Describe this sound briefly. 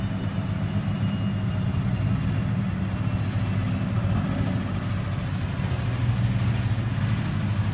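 Miele Novo Duo washing machine on its final spin: a steady low hum from the spinning drum.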